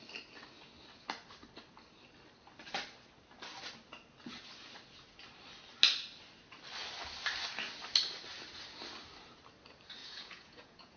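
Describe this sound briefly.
A person chewing and smacking on food close to the microphone: wet mouth clicks and smacks at an uneven pace.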